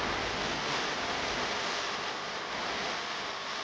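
Steady rushing background noise, even and unbroken, with no distinct clicks or knocks.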